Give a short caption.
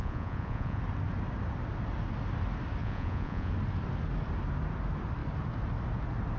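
Steady low rumble of distant engines, with a few faint held engine tones under it.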